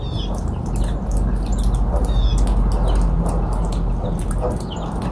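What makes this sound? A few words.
bird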